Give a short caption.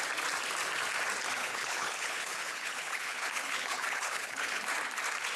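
An audience applauding steadily, a dense wash of many hands clapping.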